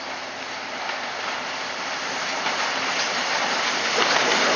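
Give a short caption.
J94 'Austerity' 0-6-0 saddle tank steam locomotive.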